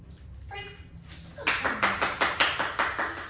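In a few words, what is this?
slapping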